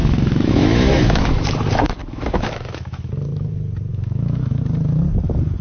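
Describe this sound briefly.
GasGas dirt bike engine running hard over rough ground with wind on the microphone.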